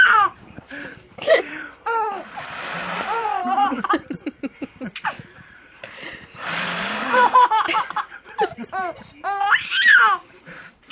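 Young baby laughing in repeated short, high-pitched bursts, with two longer breathy stretches between the laughs.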